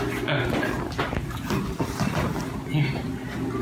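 A few light knocks and clicks over a steady low hum, with a brief exclamation of "oh" about half a second in.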